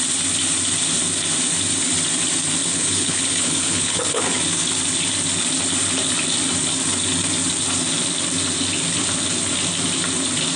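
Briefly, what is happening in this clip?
Whole parshe (gold-spot mullet) fish frying in hot mustard oil in a steel wok.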